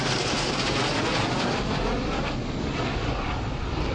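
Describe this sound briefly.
Cockpit noise of a MiG-29 fighter in flight: the steady rush of its twin RD-33 turbofan engines and airflow, with a low steady hum underneath and a few brief swells as it manoeuvres.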